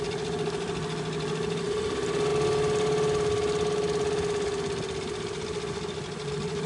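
Outboard motor running steadily with an even hum, a little louder for a couple of seconds from about two seconds in.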